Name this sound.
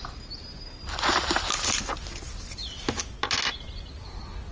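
pencil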